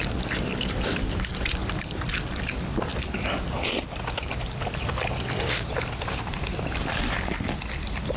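Close-miked wet chewing and lip-smacking of someone eating soft stewed pork leg, a quick, uneven run of sharp clicks and smacks. A steady high-pitched whine runs behind it and shifts slightly near the end.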